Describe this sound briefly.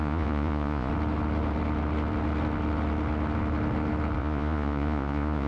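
Small aircraft engine and propeller running steadily at cruise, heard on board, with an even tone that does not change.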